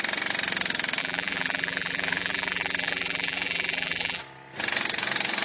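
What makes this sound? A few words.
impact wrench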